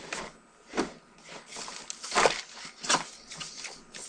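Handling noise close to the microphone: a string of rustles, scrapes and sharp knocks as someone moves and handles things in front of it, the loudest about two and a half and three seconds in.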